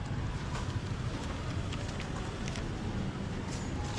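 Steady low rumble of street noise, with wind on the microphone and a few light clicks and knocks.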